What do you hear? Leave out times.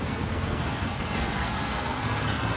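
City street traffic: vehicle engines running and passing in a steady low hum.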